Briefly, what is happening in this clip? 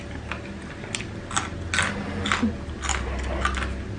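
Cutlery clinking and tapping against dishes during eating: scattered short, light clinks at irregular intervals, some sharper than others.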